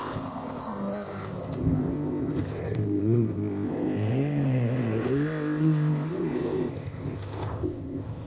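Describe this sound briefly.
Competition cars' engines revving hard on a tight course.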